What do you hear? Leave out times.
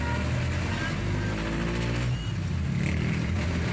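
Engine and road noise heard from inside a moving jeepney in city traffic.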